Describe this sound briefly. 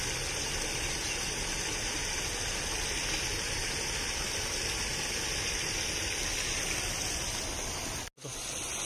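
Steady, even outdoor rushing noise with no distinct events, like running water or wind.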